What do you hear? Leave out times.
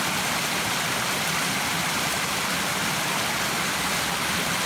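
A small woodland stream rushing over rocks, a steady, even rush of water.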